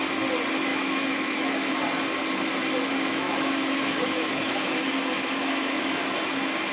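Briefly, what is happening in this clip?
Factory machinery running steadily in an AAC block plant shed: a constant drone with one steady low tone over an even hiss.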